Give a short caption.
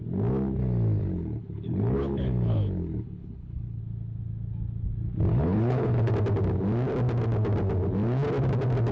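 Mk7 VW GTI's turbocharged four-cylinder engine through a Corsa cat-back exhaust, revved in four quick blips while parked.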